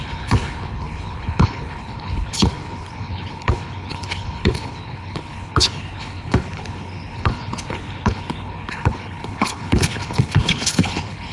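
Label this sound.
basketball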